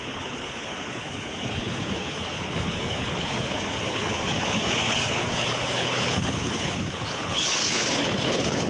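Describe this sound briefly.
Wind rushing over the camcorder's microphone, with the road and engine noise of a moving vehicle beneath it.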